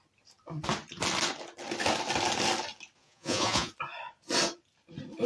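A woman's breathy huffing through an open mouth as she reacts to the heat of ghost-pepper spicy noodles: one long breath of about two seconds, then three short puffs.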